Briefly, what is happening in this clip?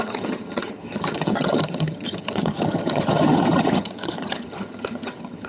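Chewing and crunching of Flamin' Hot Cheetos, crisp corn snacks, heard as scattered sharp crunches close to the microphone.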